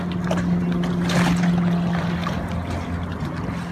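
A steady low motor hum runs over faint lapping of lake water, with a brief splash-like hiss about one and a half seconds in.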